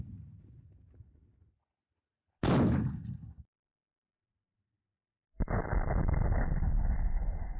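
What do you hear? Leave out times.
A nail-covered sutli bomb firecracker exploding beside a steel thali, fired from a battery.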